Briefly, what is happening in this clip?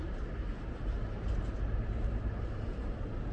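Steady low rumble of city traffic, with wind buffeting the microphone.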